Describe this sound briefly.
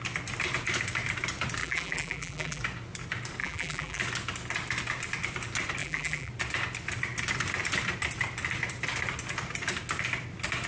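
Fast, continuous typing on a 'lipstick' mechanical keyboard with round typewriter-style keycaps: a dense stream of key clicks, broken only by a couple of brief pauses.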